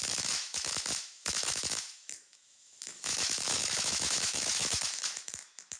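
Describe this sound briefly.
Ground fountain firework spraying sparks with dense, rapid popping.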